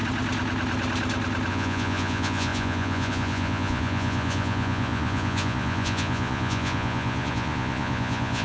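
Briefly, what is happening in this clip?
A few clicks and faint rising whines.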